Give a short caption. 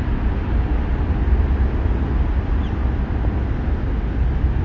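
Steady low outdoor rumble, heaviest in the deep bass, with no distinct sounds standing out.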